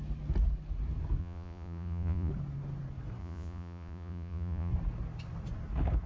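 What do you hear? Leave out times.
Automatic car wash heard from inside the car cabin: cloth curtain strips slapping and dragging over the windshield and body, over a low rumble.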